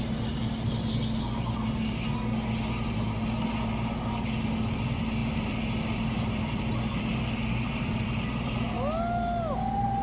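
Steady rumbling noise of a large crowd at a big-screen screening, with a low hum under it. Near the end a few short tones rise and fall as the crowd raises their arms.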